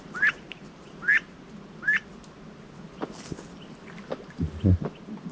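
Three short, rising whistled chirps from a bird, about a second apart, against near silence. A few soft low knocks follow near the end.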